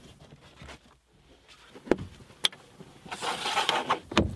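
Handling noises in a vehicle cab: two sharp clicks a little apart, a short rustle, then two thumps near the end.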